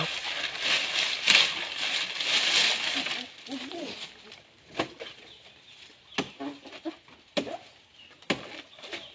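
Dry banana leaves rustling and crackling as a man climbs through them. The rustling fades about three seconds in, and after that come sharp single knocks about once a second.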